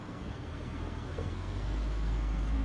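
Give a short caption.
Low, uneven outdoor vehicle rumble that swells and fades.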